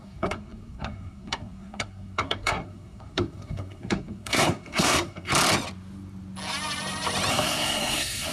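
Cordless drill with a socket extension working a car's hood hinge bolts to take the hood off: scattered clicks, three loud short bursts about halfway, then the motor spins up with a rising whine and runs steadily for about two seconds before stopping near the end.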